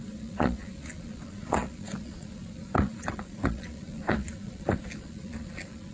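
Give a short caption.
Silicone push pop fidget toy, its bubbles pressed in one at a time by fingertips.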